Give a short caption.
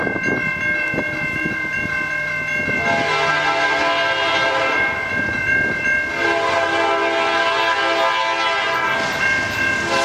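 Freight train approaching a grade crossing, with a steady high ringing from the crossing signals.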